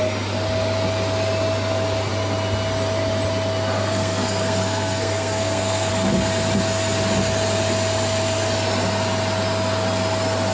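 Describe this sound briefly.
Dyson Cinetic Big Ball Animal cylinder vacuum switching on, its motor whine rising quickly to a steady pitch and running as it vacuums a carpet.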